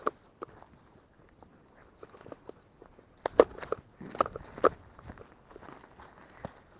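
Footsteps of people walking on rough ground: scattered steps and scuffs, heaviest about three to four and a half seconds in.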